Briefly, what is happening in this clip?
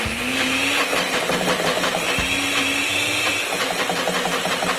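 Personal bullet-style blender blending pesto from basil, pine nuts, garlic, parmesan and olive oil. A few knocks come first.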